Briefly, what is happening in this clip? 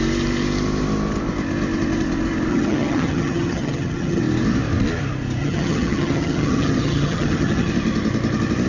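250cc two-stroke Yamaha YZ dirt bike engine running under way, its pitch repeatedly rising and falling as the rider works the throttle.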